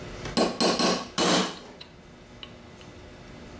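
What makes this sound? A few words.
hammer and chisel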